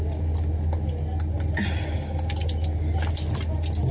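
Small wet squelches and clicks of a hair-treatment liquid being squeezed from its bottle and worked into wet hair by hand, scattered irregularly over a steady low hum.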